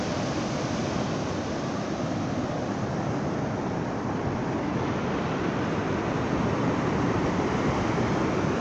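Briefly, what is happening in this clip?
Ocean surf breaking along a flat sandy beach: a steady, even rushing wash of waves with no wind.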